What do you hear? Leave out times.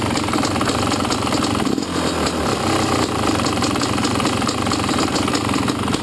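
Yamaha YZ250 single-cylinder two-stroke engine idling steadily with a ticking noise. The owner, new to two-strokes, does not know if it is normal and has heard it could be the power valve or a sign that it needs a new top end.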